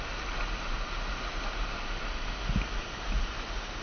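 Steady rush of a shallow mountain stream running over rocks, with a low rumble of wind on the microphone. A brief click right at the start.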